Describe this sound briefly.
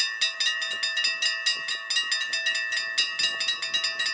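Dutch level-crossing warning bells ringing in rapid, even strokes while the barriers lower.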